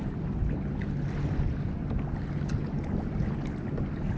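Wind rumbling on the microphone, with small waves lapping against a plastic kayak hull and a few faint ticks.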